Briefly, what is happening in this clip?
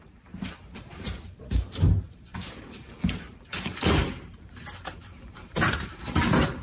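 Split firewood being stacked by hand into the metal chute of a hand-crank firewood bundler: irregular knocks and clatters of wood on wood and on the chute.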